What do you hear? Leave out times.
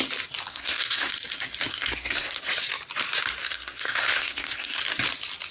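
Sheets of printed book paper rustling and crinkling as they are folded back and forth into a fan.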